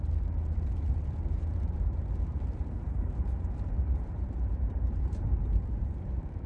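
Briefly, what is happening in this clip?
Steady low rumble of a car driving on a wet road, heard from inside the cabin.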